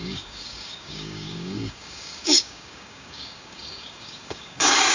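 A man's low, drawn-out groans, twice, over faint bird chirps. A short sharp hiss comes about two and a half seconds in, and a louder half-second rushing noise near the end.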